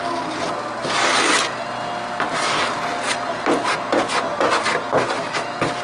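A hand spreader scraping green body filler over the bare metal of a car's trunk lid. There is one long scrape about half a second in, then a run of short, quick strokes with sharp edges through the second half.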